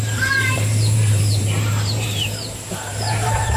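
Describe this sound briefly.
Chickens clucking, with short, high, falling chirps repeating all through, over a steady low hum.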